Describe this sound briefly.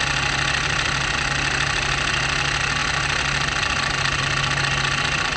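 Conner CP30174E 170MB hard drive's head actuator seeking rapidly and continuously: a dense buzzing chatter of seeks over the steady hum of the spinning platters.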